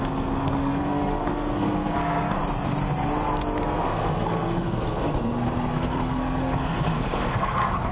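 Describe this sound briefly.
BMW M Coupe's straight-six engine, heard from inside the cabin under hard driving. Its pitch climbs and falls again and again as the car is accelerated and lifted between cones.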